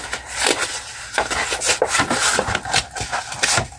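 Manila file folder card stock being folded and creased by hand along its score lines: quiet paper handling with a few short, sharp clicks and crackles.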